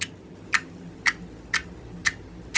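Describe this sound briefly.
Fingertips poking slime in a steady rhythm.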